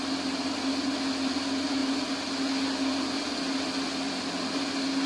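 Steady drone of a small light aircraft's engine and propeller in level flight: a constant low hum under an even hiss.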